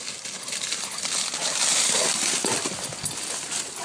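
Irish water spaniels bounding through grass: rustling swishes and soft paw thuds that swell to their loudest about halfway through, then fade.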